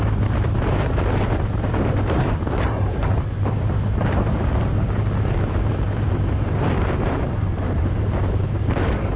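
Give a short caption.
Honda Click 125i scooter's single-cylinder engine running steadily as it climbs a steep road with a passenger aboard, under heavy wind buffeting on the microphone.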